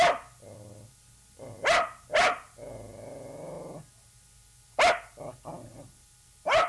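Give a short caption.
A small dog barking at an air horn can in quick clusters of several sharp barks, with short gaps between the clusters.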